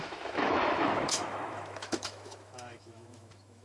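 A shotgun shot's blast echoing back off the surroundings and fading over about two seconds, followed by a few sharp metallic clicks as the break-action shotgun is opened.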